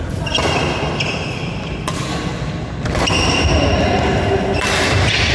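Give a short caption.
Badminton rally: irregular sharp racket strikes on the shuttlecock, mixed with short high squeaks of sneakers on the wooden court floor, echoing in a large hall.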